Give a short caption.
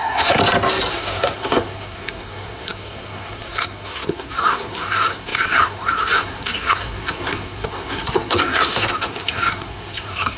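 Built-up frost in a freezer compartment being scraped by hand.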